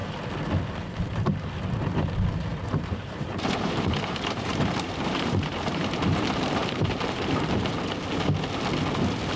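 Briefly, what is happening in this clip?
Heavy rain striking a vehicle's roof and windshield, heard from inside the cab, a steady hiss with frequent sharp drop hits.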